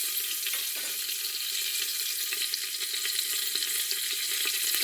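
Hot oil sizzling steadily with fine crackles as a tempering of cumin seeds, dry curry leaves and dried red chili fries in a pressure cooker.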